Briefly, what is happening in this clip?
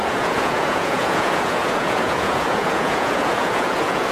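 Mountain river rapids: whitewater rushing steadily in an even, dense hiss of water.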